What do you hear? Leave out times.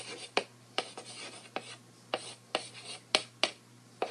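Chalk writing on a blackboard: a string of short, irregular taps and scratches, faint, over a steady low hum.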